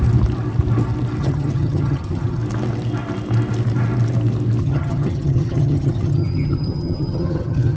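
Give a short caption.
Mango pieces simmering in thick jaggery syrup in a pan, the syrup bubbling and crackling with many fine pops, over a steady low hum.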